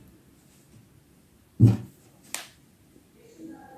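Handling noise in a quiet room: a single soft thump about two seconds in, then a brief sharp click just after.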